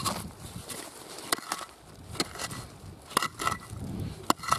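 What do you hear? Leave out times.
Fingers scraping and raking through loose, coarse pegmatite gravel, with small stones crunching and clicking against each other.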